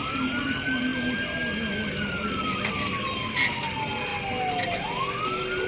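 A siren winding up quickly to a high wail, holding, then sliding slowly down in pitch, before climbing back up again about four and a half seconds in.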